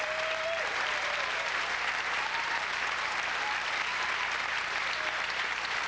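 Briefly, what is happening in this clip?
Large audience applauding steadily in a hall, with a few whistles.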